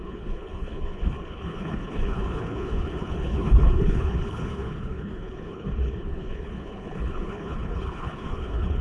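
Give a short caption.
Rushing whitewater of river rapids heard from a kayak through a GoPro, with wind and water buffeting the microphone in low rumbles.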